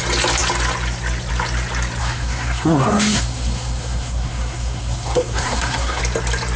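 Aquarium water running through a clear siphon tube and trickling and dripping into a bucket, over a steady low hum. A brief louder burst comes about three seconds in.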